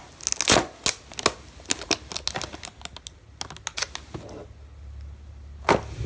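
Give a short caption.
The cellophane wrap and cardboard box of a small action figure being torn open and handled, heard as irregular tearing, crinkling and crackling with sharp clicks.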